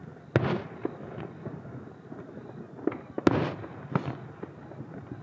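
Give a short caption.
Fireworks display: aerial shells bursting in a string of booms.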